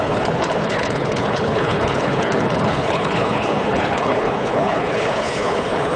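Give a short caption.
R42 subway train pulling away and picking up speed.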